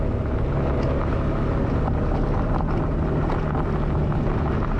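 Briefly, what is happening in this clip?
Vehicle driving along a gravel road, heard from a camera mounted on it.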